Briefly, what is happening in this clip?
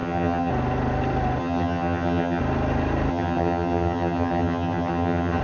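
ATV engine running steadily at an even throttle while the machine rolls along a gravel trail, with a high whine that drifts slightly up and down in pitch.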